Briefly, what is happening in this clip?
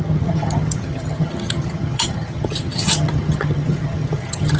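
Close-up chewing and crunching of crispy fried fish eaten by hand, with scattered sharp crunches from bites.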